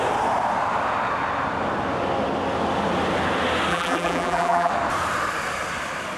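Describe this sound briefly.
Road traffic noise: vehicles passing on a main road, tyre and engine noise swelling and fading.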